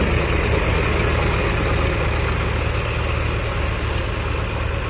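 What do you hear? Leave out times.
John Deere 5310 diesel tractor engine running as the tractor works through deep mud, with a thin steady whine over the engine note.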